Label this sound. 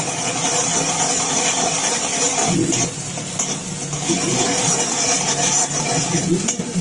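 frying egg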